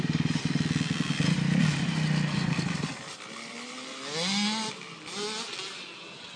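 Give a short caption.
Pit bike engines revving on the track, climbing in pitch and dropping back several times as the bikes accelerate and shift.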